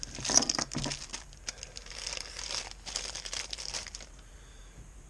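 Small clear plastic parts bag crinkling as it is handled and opened in the hands, stopping a little past three and a half seconds in.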